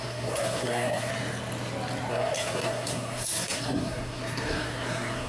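A person biting and chewing crisp pieces of cut fruit, with sharp crunching clicks spread through the chewing. A steady low hum runs underneath.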